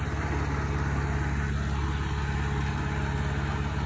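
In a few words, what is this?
construction machine engine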